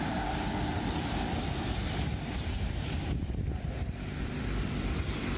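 Strong wind buffeting the microphone in a rainstorm, with a steady hiss of rain and a car passing on the wet road.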